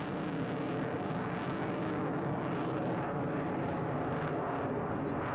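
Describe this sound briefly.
Sukhoi Su-27 fighter's twin AL-31F afterburning turbofan engines, heard from the ground as the jet flies display manoeuvres overhead: a steady, loud jet roar.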